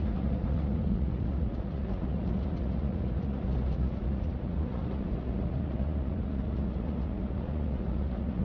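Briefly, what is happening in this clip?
Scania R580's V8 diesel engine running steadily under way, heard inside the truck cab.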